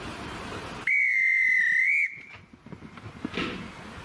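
Railway guard's whistle blown once, a steady shrill blast of just over a second that lifts slightly at the end, signalling the train ready to depart. A short knock follows about a second later.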